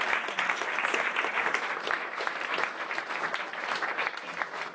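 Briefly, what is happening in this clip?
A faint last note dies away.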